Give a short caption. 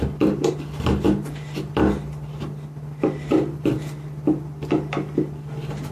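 Mora Companion MG carbon-steel knife carving a pine block.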